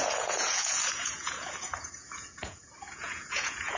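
A few faint crunches and rustles of footsteps on dry leaf litter and bark, fading to near silence about halfway through.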